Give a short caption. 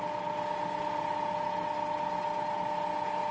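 SAFO DZJB 250 long belt sander running after start-up.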